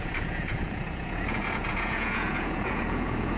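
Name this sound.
backhoe loader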